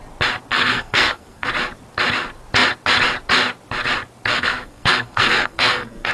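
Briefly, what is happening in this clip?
Rapid, heavy breathing or panting.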